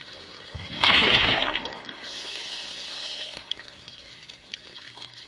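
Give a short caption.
Underwater scuba breathing.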